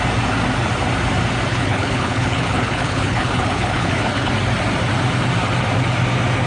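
Home-built magnet engine rig running, driven by a 12 V electric motor, with its crankshaft, flywheel and small DC generators spinning: a steady low mechanical hum that stays even throughout.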